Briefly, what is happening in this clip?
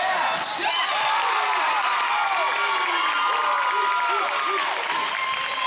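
Sounds of a basketball game in a gymnasium: a basketball bouncing on the court floor, sneakers squeaking, and indistinct voices of players and spectators.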